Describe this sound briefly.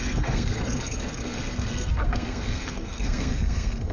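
Mountain bike rolling along a dirt trail: a steady low rumble of tyres and wind on the microphone.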